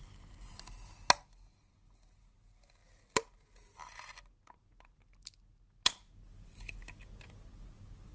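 Clear plastic sticky-tape dispenser handled and tapped by fingernails: three sharp plastic clicks a couple of seconds apart, with soft rustling between.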